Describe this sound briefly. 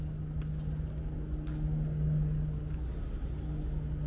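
An engine running steadily with a low, even hum and rumble, with a few faint clicks over it.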